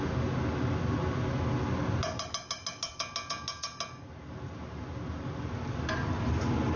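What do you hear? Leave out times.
A metal serving utensil tapping on a cast iron skillet.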